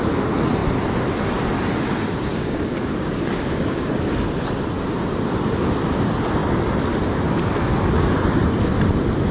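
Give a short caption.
Ocean surf washing up a sandy beach, mixed with wind noise on the microphone: a steady rush without a break.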